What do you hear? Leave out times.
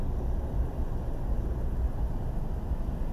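A car driving along city streets.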